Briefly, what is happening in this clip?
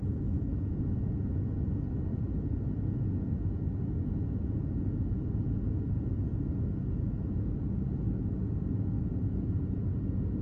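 Steady low rumble inside the cabin of a Boeing 737-700 on approach, heard from a window seat by the wing: engine and airflow noise with a few faint steady high tones.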